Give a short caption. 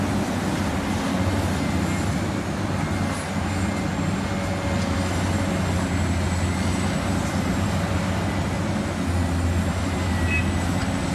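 Heavy diesel engine of a Caterpillar 365C hydraulic excavator running steadily while digging.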